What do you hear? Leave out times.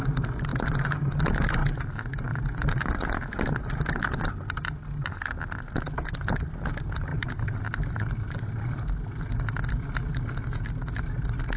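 Bicycle rolling over a rough dirt and gravel track: a steady low rumble from the tyres and the bike's vibration.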